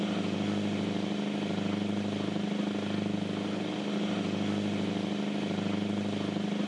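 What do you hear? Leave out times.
Cruise boat's engines droning steadily at constant speed, with a slow regular throb in the low end.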